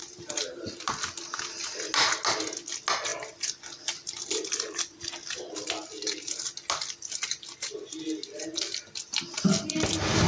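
Light scattered clicks and scrapes of a utensil working mashed potato mixture between a bowl and a glass baking dish, with a louder stretch of knocking and handling near the end.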